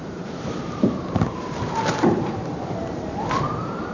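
An emergency-vehicle siren wailing: one tone that falls slowly in pitch, then sweeps back up near the end. A few soft thumps and knocks come in the first half.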